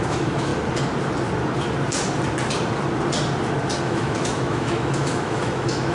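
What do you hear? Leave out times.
Playing cards being dealt one at a time onto a wooden table: a few soft, irregular clicks and snaps as cards are pulled from the deck and set down.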